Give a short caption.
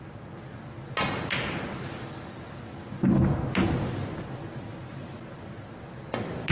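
Snooker balls clicking during play.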